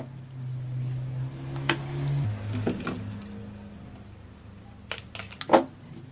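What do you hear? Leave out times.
Plastic cases of old mobile phones clicking and clacking as they are picked up from a pile, handled and knocked against one another: scattered sharp taps, some in quick pairs.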